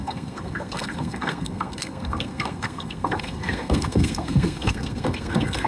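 Water lapping and small clicks and knocks around a small boat's hull, with a few louder low thumps about three and a half seconds in.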